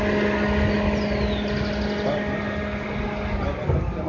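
Steady hum of an idling car engine, which stops shortly before the end.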